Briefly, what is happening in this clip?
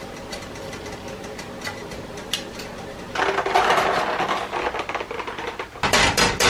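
Cooking in a nonstick frying pan.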